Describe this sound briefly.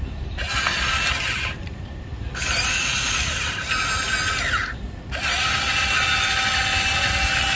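Electric motors and gearboxes of a Huina RC excavator whining as it drives on its tracks and turns.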